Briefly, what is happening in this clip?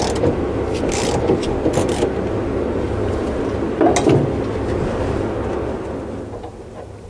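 Ratchet and socket clicking and clinking as the fill plug on a 1955 Porsche 356 Speedster's steering box is undone.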